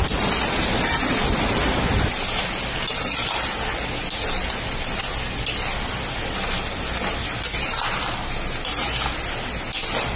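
A metal spatula stirring and scraping chicken masala in a steel kadai, clinking against the pan a dozen or so times at uneven intervals over a steady sizzle.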